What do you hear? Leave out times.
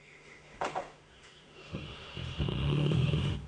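Large black dog snoring in its sleep.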